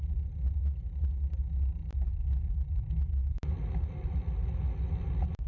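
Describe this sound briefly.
Wind buffeting the microphone of a handlebar-mounted action camera on a road bike riding at speed: a loud, steady low rumble, with a few sharp clicks.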